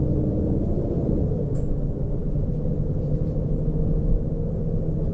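Bus engine running with a low, steady rumble as the bus moves off at walking pace, with a short click about one and a half seconds in.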